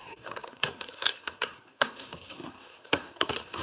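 A cardboard wheel box being opened by hand: plastic packing straps and packaging crinkling and tearing, with a string of sharp, irregular snaps and crackles.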